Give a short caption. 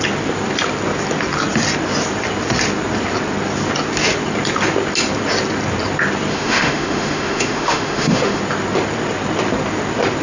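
Close-up mouth sounds of someone eating rice and egg by hand: chewing with wet lip smacks, heard as a string of irregular small clicks.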